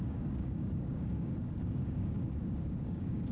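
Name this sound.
jet airliner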